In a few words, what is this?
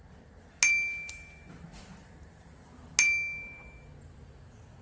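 ding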